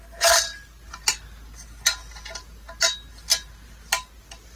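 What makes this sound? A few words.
clicks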